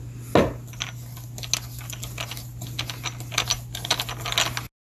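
Hand screwdriver driving a small screw through a metal door strike plate into a wooden jamb: a sharp knock about half a second in, then a run of small irregular clicks and scrapes as the screw turns. The sound cuts off suddenly near the end.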